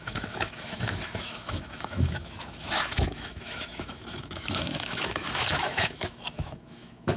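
Baseball card packs and their blaster box being handled: irregular crinkling and rustling of foil wrappers and cardboard, with small taps and clicks.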